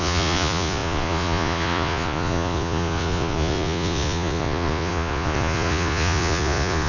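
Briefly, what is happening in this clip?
Steady low hum of a vehicle engine running, with other vehicles hissing past on the rain-soaked road several times, their tyres spraying water off the wet asphalt.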